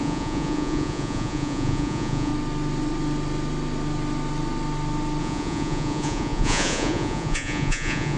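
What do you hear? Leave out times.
Hydraulic power unit of an injection die-casting machine running with a steady hum and a constant whine.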